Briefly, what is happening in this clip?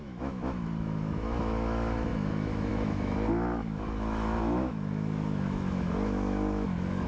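Honda CRF250R dirt bike's four-stroke single-cylinder engine running under way on a trail ride. Its revs climb and drop over and over as the throttle is worked.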